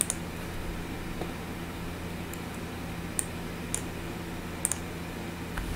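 A handful of faint, sharp clicks, some in quick pairs, over near-silent room tone with a low steady hum.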